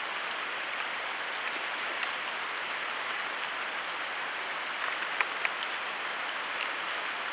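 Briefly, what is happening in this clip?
A steady low hiss with a few faint clicks and snaps scattered through it, as a beaver handles and sets branches on its lodge of sticks.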